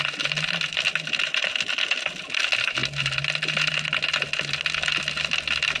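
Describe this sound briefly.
Underwater crackling: a dense, steady field of clicks and snaps typical of snapping shrimp around the pilings, heard through the camera's waterproof housing. A low hum starts and stops several times underneath it.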